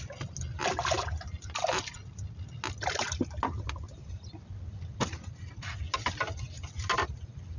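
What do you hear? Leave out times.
Turned wooden bait cups being handled on a bamboo rod rack: scattered knocks and clicks with short rustling in between.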